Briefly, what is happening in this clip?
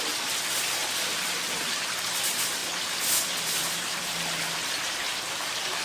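Chicken pieces deep-frying in a vat of hot oil, a steady sizzling hiss with a few sharp crackles and clicks.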